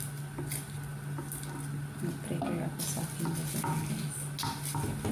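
Kitchen knife and utensils being handled, giving a series of short sharp taps and clinks that come thicker and louder in the second half, over a steady low hum.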